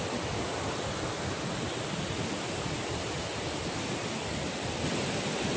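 Sahastrakund waterfall in monsoon spate: the steady rush of a large volume of falling, churning floodwater, even and unbroken throughout.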